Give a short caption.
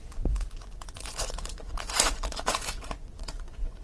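Foil trading-card pack wrapper crinkling and tearing as it is opened by hand, with scattered light clicks of cards being handled.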